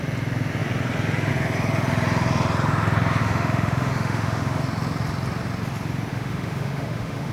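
A motor vehicle's engine passing by: a steady low engine hum that grows louder toward the middle and then slowly fades.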